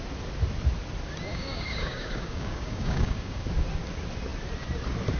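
Icelandic horse whinnying, one wavering high call about a second in, over scattered knocks of hooves from a milling herd.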